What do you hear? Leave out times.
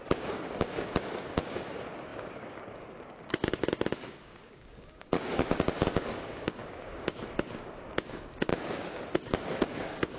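A 25 mm, 100-shot 'King of Bling' firework battery firing in rapid succession.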